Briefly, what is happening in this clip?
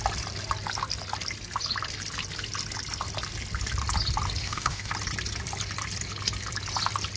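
Small pond fountain splashing and trickling into the water: a steady patter of many little drops.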